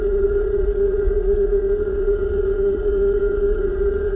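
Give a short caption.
End mill in a Haas VF-2SS CNC milling machine cutting 6061 aluminium under flood coolant: one steady, pure, mid-pitched singing tone over a low rumble.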